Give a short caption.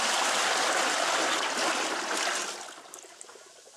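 Water pouring from a metal pot into a plastic tub over salt, mixing a salt brine for a hide pickle.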